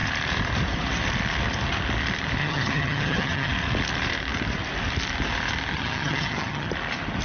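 Wind buffeting the microphone outdoors by the water: an uneven low rumble with irregular soft thumps.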